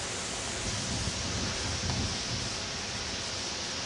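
Strong wind from a thunderstorm's gust front rushing steadily, with a few louder gusts hitting the microphone between about one and two and a half seconds in.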